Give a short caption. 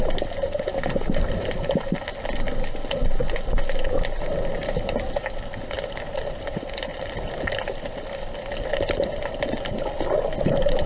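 Underwater sound of a diver's camera over a rocky reef: scattered clicks and crackles over a faint steady hum.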